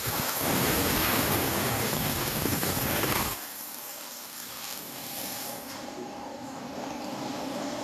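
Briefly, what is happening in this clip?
CNC plasma cutter's torch cutting steel plate in repeated bursts.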